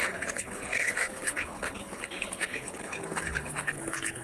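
Close-miked eating by hand: wet chewing and lip smacking on mouthfuls of rice mixed with mutton curry gravy, with many small clicks and a few breaths through the nose or mouth.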